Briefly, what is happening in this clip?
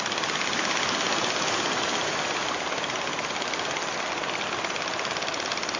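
Engines of wooden fishing boats running steadily under way, with a fast, even pulse.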